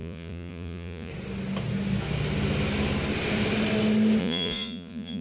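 A motor vehicle's engine, growing louder over a few seconds, then cut off suddenly about four and a half seconds in, where metal tools clink.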